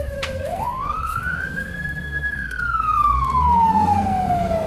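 Fire engine siren wailing: a slow rise, a long fall, and the start of another rise near the end, over a low engine rumble.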